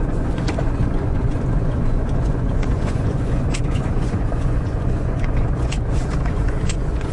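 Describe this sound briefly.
Camper van driving, heard from inside the cab: a steady low rumble of engine and road noise.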